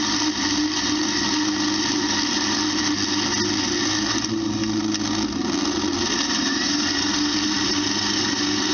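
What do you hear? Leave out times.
1952 Allis-Chalmers WD tractor's four-cylinder engine running steadily under way, together with the whirring of its mounted two-row corn picker.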